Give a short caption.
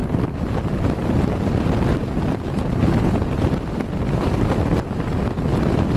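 Steady rush of wind buffeting the microphone, mixed with road and tyre noise from a car driving at highway speed.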